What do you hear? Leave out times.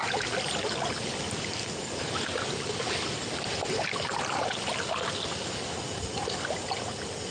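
Water lapping, splashing and dripping around a small boat moving through the water, in irregular small splashes.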